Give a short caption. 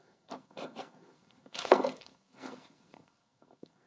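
Cardboard packaging being handled and opened by hand: a series of short scrapes and rustles as a white card box is turned over and its lid worked open.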